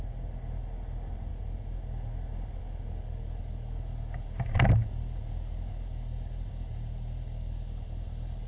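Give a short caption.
Motorcycle engine running steadily at low speed through a bike-mounted action camera, a low hum with little change.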